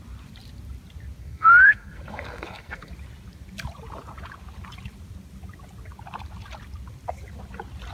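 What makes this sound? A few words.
kayak paddle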